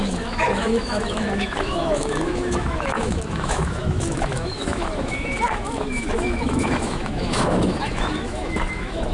lindlar, bergisches freilichtmuseum, visitors
ambience of visitors, here mostly families on a sunday, walking around in the traditional farm yard of the museum
soundmap nrw - social ambiences and topographic field recordings